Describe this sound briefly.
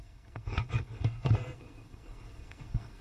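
Knocks, clicks and rubbing of a camera in a waterproof housing being handled and turned on its mount, muffled through the case.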